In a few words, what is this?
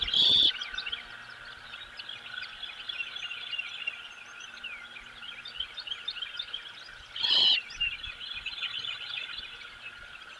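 owlet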